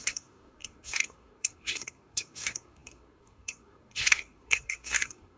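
A small radish being scraped and peeled with a knife: a dozen or so short, faint scraping strokes at uneven intervals.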